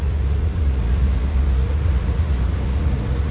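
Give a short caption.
Alexander Dennis Enviro400 (E40D) double-decker bus heard from inside the lower deck while under way: a steady diesel engine and road rumble.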